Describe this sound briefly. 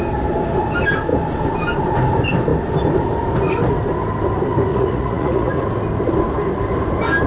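Running noise of an MRT subway train heard from inside the carriage: a steady rumble of wheels and running gear, with a thin squealing tone from the wheels on the rails.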